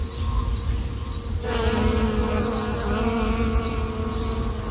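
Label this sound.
honeybee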